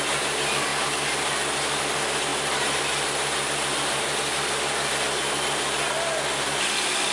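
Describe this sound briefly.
High-power air compressor's engine running under load, with a steady rush of compressed air blasting water up out of a borewell during bore cleaning.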